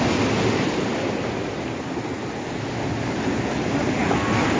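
Steady rush of sea waves.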